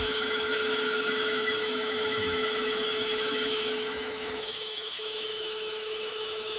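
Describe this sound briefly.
A small electric motor running with a steady whine, with a few soft knocks.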